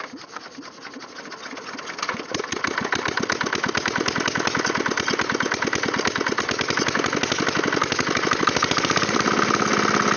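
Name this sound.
diesel engine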